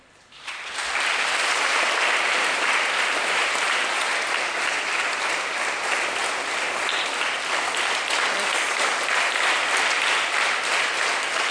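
Audience applauding: clapping swells in about half a second in and then carries on steadily.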